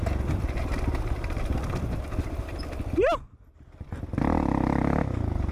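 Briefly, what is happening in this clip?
Dirt bike engine running while descending a rocky track, its revs rising and falling repeatedly as the throttle is blipped and let off.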